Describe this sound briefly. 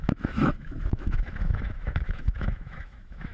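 Handling noise from an action camera being picked up and moved around on a wooden boat: irregular knocks and bumps over a low rumble of wind on the microphone.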